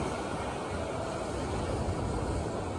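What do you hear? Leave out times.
Steady rush of machine-made waves breaking in an artificial surf pool.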